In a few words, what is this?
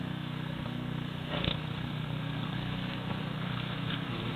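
snowblower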